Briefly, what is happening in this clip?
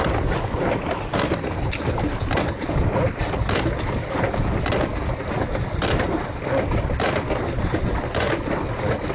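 Steady rumble of wind on the microphone and water moving along a small boat's hull, with scattered light clicks and knocks from rod, reel and tackle being handled.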